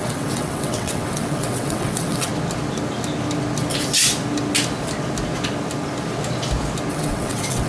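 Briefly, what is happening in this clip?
Turbo convection oven running steadily with a low hum while pork chops cook inside its glass bowl, with scattered sharp ticks and pops.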